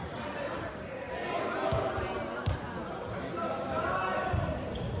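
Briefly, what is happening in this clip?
Echoing gym noise during a volleyball game.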